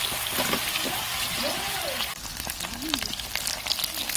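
Batter-coated cauliflower florets frying in hot oil in an iron kadai: a steady sizzling hiss that turns to sharper, popping crackles a little over two seconds in.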